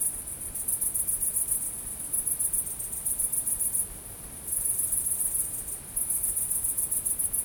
Soundscapes > Nature
Subject : Ambience recording of Gergueil, at the start of "Brame" season (Stags shouting). My uncle saw some that boars digged a fair bit around fields and so I was trying to record that. Date YMD : 2025 September 07 19h53 Location : Gergueil 21410 Bourgogne-Franche-Comté Côte-d'Or France. GPS = 47.23784608300959, 4.822730587340072 Facing NW. Hardware : Zoom H2n with a sock as a windcover. Held up in a tree using a Smallrig magic arm. Weather : Processing : Removing 1 gain on side channels. Trimmed and normalised in Audacity. Notes : That night, I recorded with 4 microphones around the village.